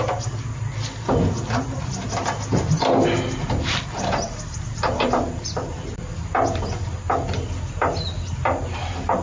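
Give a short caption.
A hand wrench working the mounting bolts of a truck's steel fuel tank.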